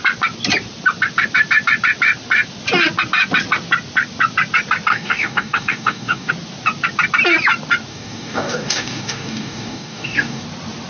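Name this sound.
chicken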